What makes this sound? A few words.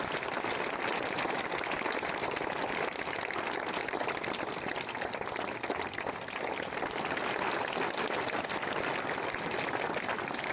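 applause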